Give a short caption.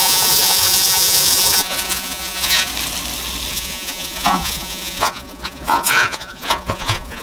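Mackerel fillet sizzling in hot oil in a frying pan.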